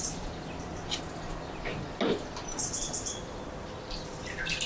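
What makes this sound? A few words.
birds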